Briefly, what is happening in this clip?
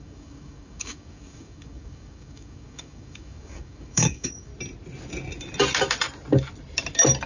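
Metal tools and an aluminium pipe clinking and clattering as they are handled and set down on the workbench.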